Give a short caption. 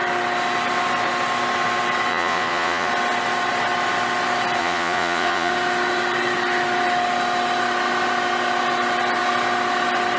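Car engine idling steadily with a steady hum, its crankcase sealed off so that blow-by builds pressure and pushes oil out at the leak.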